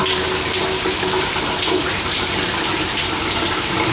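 Shower water running steadily, a continuous hiss of spray, with faint short scrapes of a razor being drawn over shaving cream on the face.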